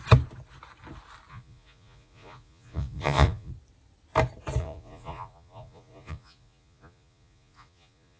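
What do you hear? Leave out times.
A foil-covered cardboard trading-card box being handled and opened with a small knife: scattered taps and knocks, with short scraping and sliding sounds now and then.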